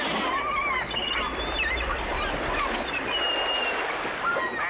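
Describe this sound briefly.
Many birds calling over one another, a dense run of short calls that rise and fall in pitch, typical of waterfowl at a marsh pond.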